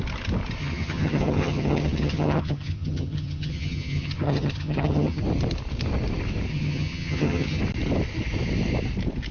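Mountain bike rolling fast down a dirt trail: wind buffeting the microphone in a steady low rumble, with tyre noise and quick rattles and clicks from the bike over bumps.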